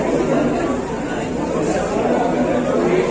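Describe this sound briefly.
Crowd chatter: many people talking over one another in a steady hubbub, with no single voice standing out.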